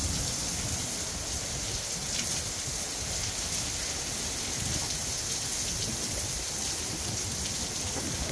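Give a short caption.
Heavy wind-driven rain pouring steadily in a dense hiss, with strong gusts buffeting the microphone in low, shifting rumbles.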